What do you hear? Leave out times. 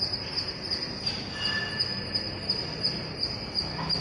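Insects trilling steadily at a high pitch without a break, with a few short bird chirps here and there.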